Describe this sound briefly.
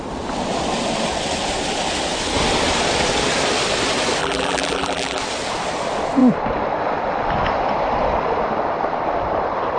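Mountain stream rushing steadily over rocks.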